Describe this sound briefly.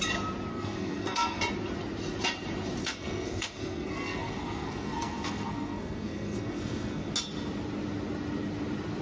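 Steady machine noise of a steel-fabrication workshop, with metallic clinks and knocks of steel gas-cylinder parts being handled.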